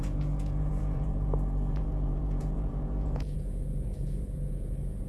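A low, steady rumbling hum with a faint regular pulse, and a few faint clicks in the first half. About three seconds in, the background changes abruptly and a steady high hiss comes in.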